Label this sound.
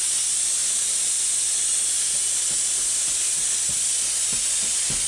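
spray foam gun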